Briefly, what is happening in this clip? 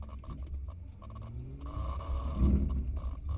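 Off-road 4x4's engine revving up and down as it is driven over a rough dirt track, with scattered knocks and rattles from the jolting vehicle.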